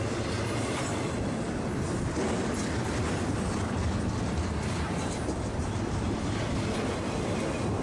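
Double-stack container freight cars rolling past close by: a steady, loud rumble and clatter of steel wheels on the rails.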